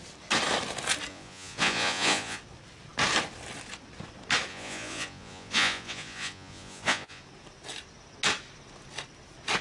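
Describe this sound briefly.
A steel hoe scraping and chopping into a heap of sand, gravel and cement as it is mixed for concrete.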